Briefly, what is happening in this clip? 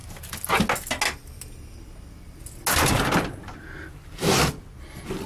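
Rummaging through coils of electrical cable: a series of knocks, clunks and rustles as the coils are pulled about and moved.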